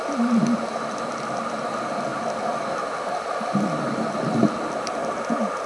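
Underwater ambience picked up by a camera in open sea: a steady hiss with a few short low sounds that bend in pitch, about half a second in and again around four seconds.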